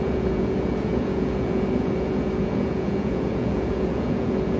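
Old air conditioner running with a steady buzzing hum: one held tone over a low rumble.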